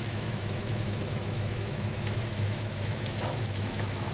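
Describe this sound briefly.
Sticky rice pancake batter sizzling and crackling steadily in hot oil in a frying pan, over a steady low hum.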